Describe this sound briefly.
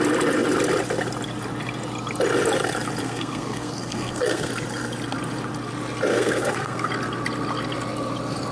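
Whirlpool side-by-side refrigerator's door water dispenser running a stream into a glass cup, flushing a newly installed water filter.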